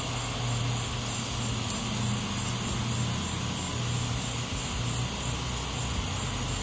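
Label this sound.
propane torch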